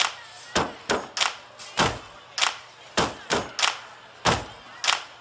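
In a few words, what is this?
knocks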